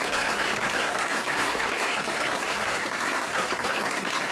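A room full of people applauding, dense steady hand clapping.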